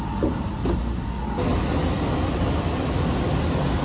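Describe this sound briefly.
Sunrise Izumo sleeper train heard from inside its corridors.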